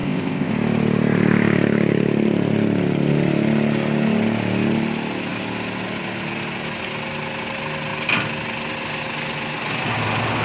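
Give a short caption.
Hino Victor 500 truck's diesel engine running steadily.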